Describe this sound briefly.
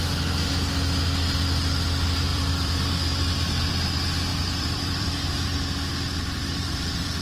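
Sampo-Rosenlew 410 combine harvester running with a steady low drone, slowly fading as it drives away.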